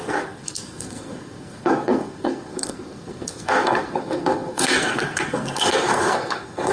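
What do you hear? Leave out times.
Small metal keychain items (a flashlight, a whistle and a clip) being handled and set down.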